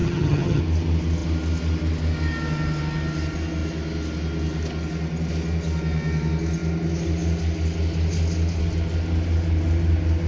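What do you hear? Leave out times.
A motor vehicle's engine running steadily, a continuous low hum with traffic noise around it.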